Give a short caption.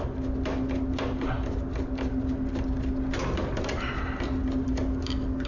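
Scattered clicks and knocks of gloved hands handling wires, wire nuts and breakers inside an electrical breaker panel.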